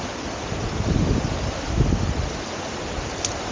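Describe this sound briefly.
Wind buffeting the microphone of a body-worn action camera in uneven low gusts, over a steady rushing hiss from a mountain stream and waterfall below.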